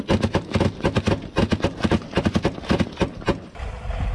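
Deck-mounted machine gun on a navy patrol boat firing rapid bursts of shots, several rounds a second with short breaks. The firing stops near the end, leaving the boat's engine and wind noise.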